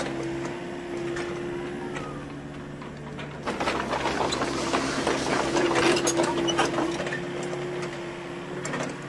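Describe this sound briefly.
Komatsu PC40MR-2 mini excavator's diesel engine running with a steady hydraulic whine as the boom and blade work the machine up and down.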